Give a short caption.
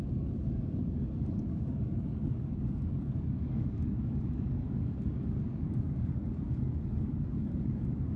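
Boeing 737-900's CFM56 jet engines and rushing air, heard from inside the cabin as a steady, loud, low rumble during the climb after takeoff.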